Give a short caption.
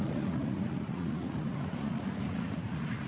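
Airplane passing overhead.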